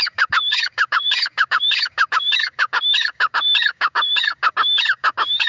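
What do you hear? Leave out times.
Grey francolin calling.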